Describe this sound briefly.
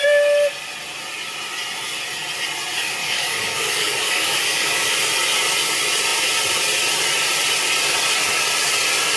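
A steam whistle sounds briefly.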